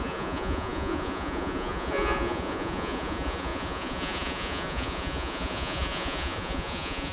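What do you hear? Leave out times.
Thousands of matchsticks burning in large open flames under a pan of potato fries.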